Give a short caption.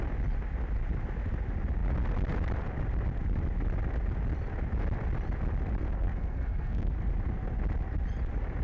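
Strong wind buffeting an outdoor microphone on an offshore tower: a loud, continuous rumble with a hiss that thins out in the highs.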